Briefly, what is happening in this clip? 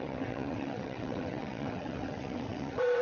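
Steady airliner cabin noise from the engines and airflow during descent.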